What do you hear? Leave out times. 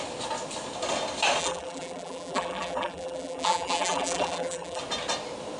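Metal spoon stirring melted chocolate in a metal bowl over a pan of water, with light scrapes and clinks against the bowl.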